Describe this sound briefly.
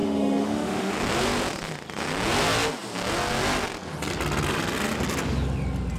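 Drag-racing car engines at full throttle. One car launches and its engine climbs in pitch again and again as it pulls away.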